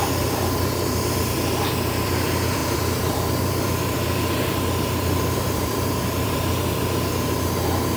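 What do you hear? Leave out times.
Airbrush spraying solvent-based paint with a steady hiss over the hum of a spray-area ventilation fan.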